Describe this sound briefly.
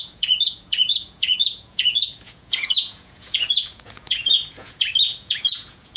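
Caged long-tailed shrike (cendet) calling.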